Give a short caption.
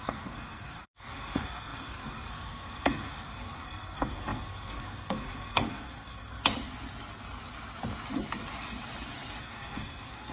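Shrimp and vegetable stir-fry sizzling in a non-stick frying pan while a wooden spatula stirs and tosses it, with irregular knocks and scrapes of the spatula against the pan.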